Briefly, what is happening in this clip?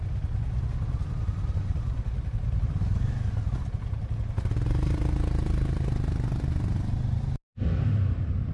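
Motorcycle engines running with a steady low engine note, the rider's Royal Enfield Himalayan single-cylinder among them.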